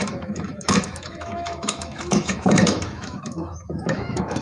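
Plastic wire connectors being unplugged from a Polytron PAS 69 active speaker's amplifier board as the board is handled: scattered clicks and knocks, the loudest a little under three seconds in.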